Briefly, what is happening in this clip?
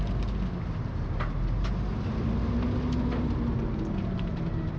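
Diesel refuse truck running with its engine speed rising and falling.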